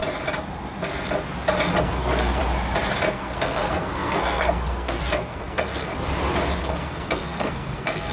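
Ratchet wrench cranking the screw of a homemade scissor jack, a rasping click with each short stroke in an even rhythm of about two strokes a second, as the jack lifts a trail bike under load.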